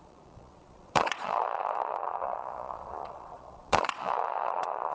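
Two pistol shots from a red-dot-equipped Smith & Wesson M&P, about three seconds apart, each with a long tail lasting a couple of seconds.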